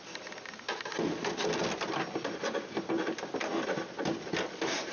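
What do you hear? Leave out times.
Hands fitting a toy sail barge's fabric sail canopy and thin plastic poles: fabric rustling and many small plastic clicks and taps.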